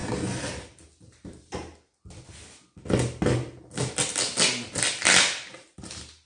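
Utility knife slitting the packing tape on a cardboard box, a series of short scratchy strokes of blade dragging through tape and cardboard.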